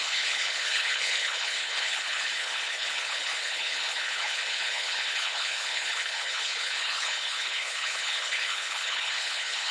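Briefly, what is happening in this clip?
Steady, loud engine and airflow noise inside the cabin of a military transport aircraft with its rear cargo ramp open, its engines running.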